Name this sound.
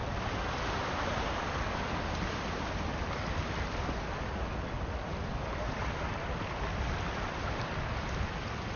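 bird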